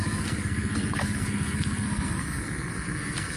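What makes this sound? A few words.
engine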